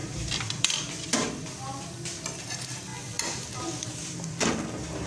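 Besan cheela frying with a steady sizzle on a flat nonstick tawa, while a spatula scrapes against the pan several times as it is lifted and turned.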